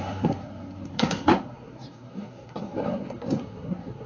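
Handling noise: light knocks and clicks as an analog multimeter and its test leads are moved about on a wooden table, with two louder knocks a little over a second in and fainter ones after.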